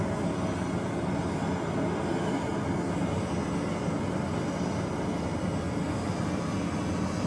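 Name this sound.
gas torch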